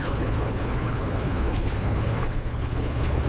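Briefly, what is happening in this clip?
Mercedes-Benz city bus heard from the driver's seat while driving: a steady low engine drone with the hiss of tyres and heavy rain on a wet road.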